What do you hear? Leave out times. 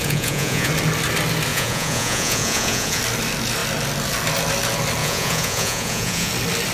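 N-scale model trams running on the layout's track: a steady running noise of their small motors and wheels on the rails.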